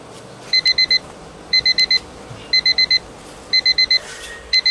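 Mobile phone ringing with a beeping ringtone: five bursts of four quick, high beeps, about one burst a second.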